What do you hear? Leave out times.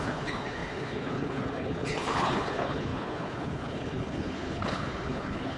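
Echoing badminton-hall ambience: crowd chatter and voices, with scattered sharp knocks and short high squeaks from play on the courts.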